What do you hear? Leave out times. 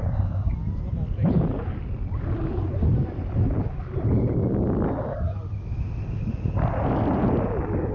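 Wind buffeting a camera microphone held out on a pole in flight under a tandem paraglider: a loud, steady low rumble.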